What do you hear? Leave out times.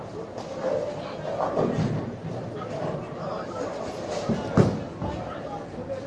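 Bowling alley ambience: indistinct background talk in a large hall.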